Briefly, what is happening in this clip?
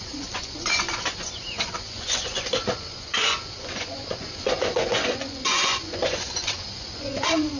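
Stainless steel plates, bowls and tumblers clinking and clattering against each other as they are handled for washing: repeated sharp metallic clinks with a brief ring.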